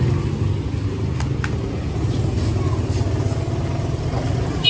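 Steady low hum of an idling motor vehicle engine, with a couple of faint knocks about one and a half seconds in and a short high squeak near the end.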